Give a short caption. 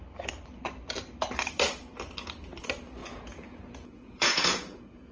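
A toddler handling Lovevery wooden toys on a plastic high-chair tray: a string of sharp clicks and knocks from a wooden lock box with metal latches and a wooden shape-stacking puzzle.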